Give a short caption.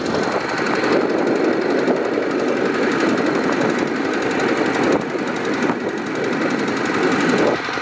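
Two-wheel walking tractor's engine running steadily while towing a trailer along a road.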